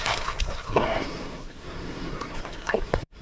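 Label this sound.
fish splashing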